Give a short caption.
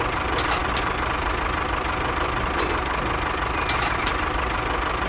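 Steady engine idling rumble.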